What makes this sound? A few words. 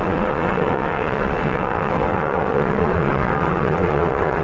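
jet engine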